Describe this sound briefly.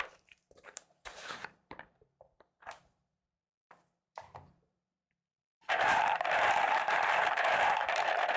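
Square plastic storage containers being handled: lids twisted and pulled off with a run of clicks and scrapes.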